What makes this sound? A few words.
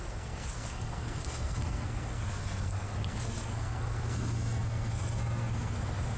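road traffic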